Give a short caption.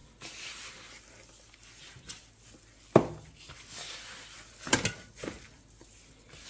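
Hands kneading and squeezing a thick zucchini-bread dough in a plastic mixing bowl, with about six sudden thumps spread through as the dough and hands knock against the bowl.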